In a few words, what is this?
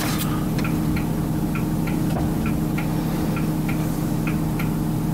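keyboard membrane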